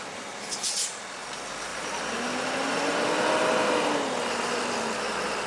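Engine running while the stone block is hoisted, its pitch rising about two seconds in and easing back down near the end, over a steady background noise. A couple of sharp clicks sound about a second in.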